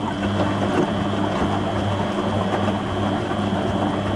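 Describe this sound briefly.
Beko WM74155LS washing machine's brushed motor turning the drum in a wash tumble: a steady motor hum with a thin high whine over the slosh of water and wet laundry in the drum.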